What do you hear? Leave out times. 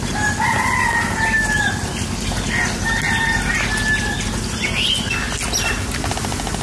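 Domestic chickens calling a few times, with small birds chirping over a faint steady background.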